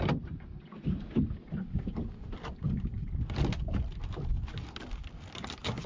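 Wind buffeting the microphone and a steady low rumble aboard a small boat. Irregular knocks and thumps are heard as a snapper is pinned down with a cloth on a plastic chilly bin lid and dispatched, a cluster of them a little past the middle.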